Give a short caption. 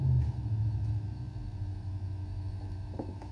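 Steady low electrical hum from a running 200-watt RF unit and its high-voltage rig.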